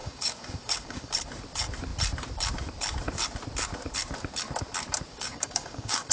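Stubby ratchet clicking in a steady run of strokes, about two to three clicks a second, as it tightens the plastic oil filter housing cap of a Ram Promaster engine.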